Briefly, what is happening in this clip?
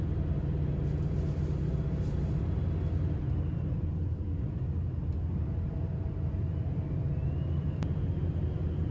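Diesel engine of a JR Shikoku 2700 series railcar running hard under acceleration, heard from inside the passenger cabin.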